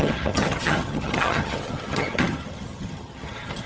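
Footsteps of two people walking across a carpeted room and out through a doorway: soft knocks about two a second, growing fainter near the end.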